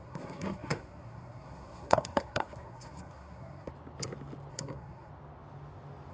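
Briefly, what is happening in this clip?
Hand work in a car's engine bay: scattered sharp clicks, knocks and scrapes.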